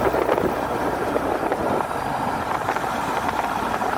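Steady road noise of a car driving along a highway, heard from inside the car, with a few faint clicks.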